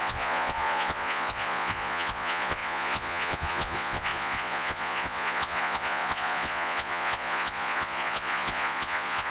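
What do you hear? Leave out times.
Large audience applauding.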